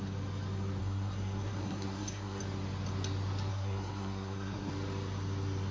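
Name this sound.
lawn mower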